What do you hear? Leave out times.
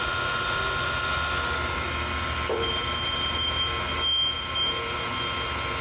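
Toshiba Shibaura TX-16 vertical boring mill's cross-rail elevation drive running, a steady mechanical drone with a whine.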